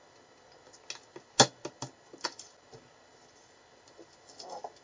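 A kitchen knife and garlic cloves clicking and clinking against a glass plate and a cutting board while the cloves are peeled. About a dozen sharp, light clicks fall in the first three seconds, the loudest about one and a half seconds in, with a few softer scrapes and taps near the end.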